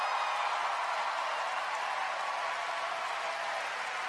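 A large crowd cheering and applauding, a steady wash of voices and clapping that eases off slightly near the end.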